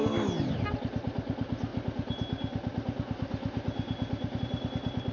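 Royal Enfield motorcycle engine running slowly under the rider, an even beat of about ten exhaust pulses a second.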